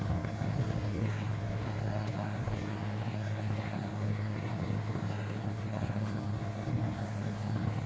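Motor vehicle engine running steadily with a low, even hum and road noise.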